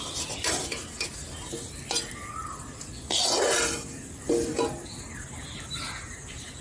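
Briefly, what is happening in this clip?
A metal spoon clinking and scraping against an iron kadai as fried onions are lifted out of the oil.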